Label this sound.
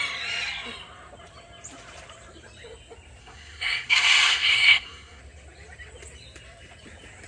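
rooster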